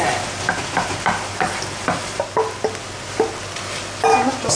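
A wooden spatula knocks and scrapes against a frying pan about twice a second while ketchup-coated diced chicken, onion and green pepper sizzle in the pan; cooked rice is stirred in as well.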